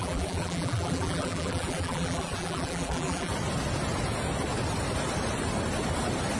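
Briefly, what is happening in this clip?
Muddy floodwater rushing in a fast, turbulent torrent, a loud and steady wash of water noise.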